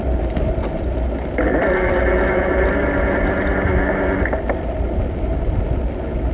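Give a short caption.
Bicycle ride with steady low wind and road rumble on the camera. Over it a whine of several tones comes and goes.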